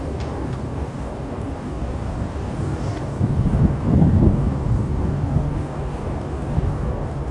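Steady low rumble of wind on the microphone, swelling louder for about a second and a half around three and a half seconds in.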